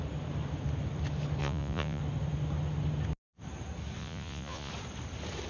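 Steady high-pitched chorus of insects (crickets or cicadas) in the field, over a low steady hum, with a few faint clicks. The sound cuts out completely for a moment just over three seconds in, then resumes.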